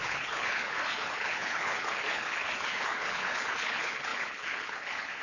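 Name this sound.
applause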